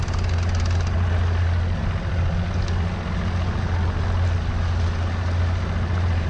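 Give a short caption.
Fishing boat's engine running at a steady low drone, with a rushing of wind and choppy water over it.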